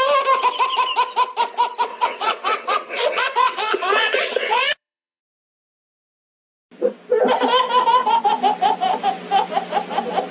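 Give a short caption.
High-pitched laughing in quick, rapid pulses, in two stretches.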